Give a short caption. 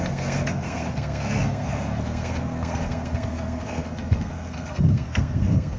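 Semi truck's diesel engine pulling a heavy houseboat on a trailer at walking pace.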